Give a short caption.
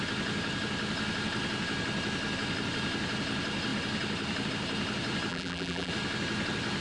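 Apolo 300 bar portable high-pressure air compressor running steadily while it fills a PCP air rifle, the pressure climbing toward 300 bar.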